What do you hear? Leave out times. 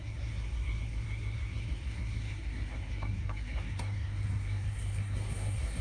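Lifted pickup truck's engine idling with a steady low pulsing, swelling louder briefly a few times.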